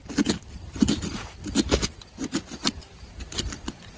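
Plastic pumpkin-carving scoop scraping inside a pumpkin, loosening the stringy pulp and seeds: a run of irregular scratchy scrapes and small clicks.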